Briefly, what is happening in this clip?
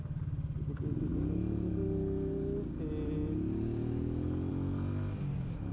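Italika DT 125 motorcycle's single-cylinder four-stroke engine running under the rider, first at low revs.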